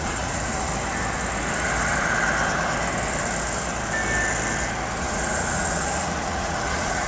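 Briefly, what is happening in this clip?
Insects chirping in the grass in pulses that come and go, over the low, steady drone of a DR1A diesel multiple unit's engine as the train approaches from a distance.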